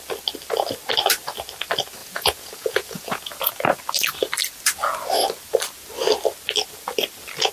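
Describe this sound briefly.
Close-miked eating of soft-bread sandwiches: bites and chewing with many small sticky mouth clicks.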